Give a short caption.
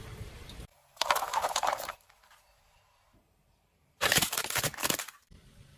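A car tyre rolling over and crushing objects.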